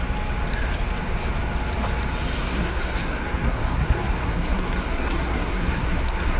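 Strong wind buffeting a bus at speed, heard from inside the cabin over a steady deep rumble of road and engine. A faint steady hum comes in about halfway through, and a few small clicks sound here and there.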